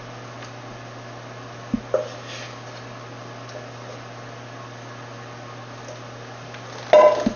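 Stainless steel mixing bowl set down with a ringing metal clatter near the end, after a short knock about two seconds in, as the last batter is scraped out into an aluminium bundt pan with a wooden spoon.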